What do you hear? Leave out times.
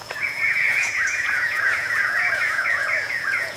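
Outdoor nature ambience: a steady high-pitched insect drone, with three long bouts of fast chirping calls.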